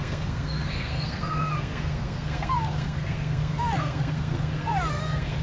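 Baby macaque giving a string of about five short, high calls, each gliding up and then down in pitch. A steady low hum runs underneath.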